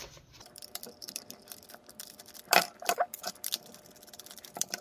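Scattered small clicks and taps of a precision screwdriver working the screws on the underside of an Inphic PM6 wireless mouse, with its plastic shell being handled. A cluster of louder clicks comes about three seconds in.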